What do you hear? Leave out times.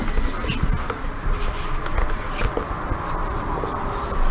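Cardboard product box handled and turned over in the hands: faint scraping and rustling with scattered small taps and clicks.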